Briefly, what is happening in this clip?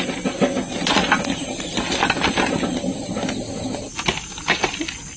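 Battered egg pieces sizzling and crackling as they deep-fry in groundnut oil.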